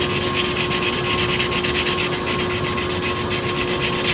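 Black felt-tip marker scratching on paper in quick, faint back-and-forth strokes as an area of the drawing is coloured in, over a steady low hum.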